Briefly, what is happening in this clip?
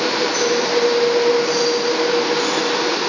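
China Railways SS8 electric locomotive and its 25T passenger coaches passing through a station at speed.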